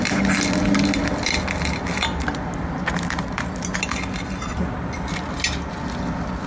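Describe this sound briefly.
Crisp oven-baked lavash crust crunching and cracking as a fork breaks through the edge of a filled lavash boat.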